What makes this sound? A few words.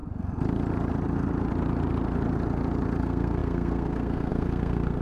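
go-kart engine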